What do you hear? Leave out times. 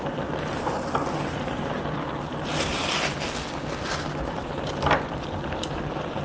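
Beef bulgogi and vegetables simmering and bubbling in broth in a wide pan, stirred with a wooden spoon and chopsticks, over a steady low hum.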